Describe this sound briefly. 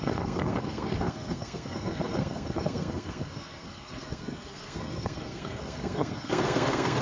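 Aircraft carrier flight deck noise: aircraft engines running, with a thin steady high whine over a rushing, fluctuating din.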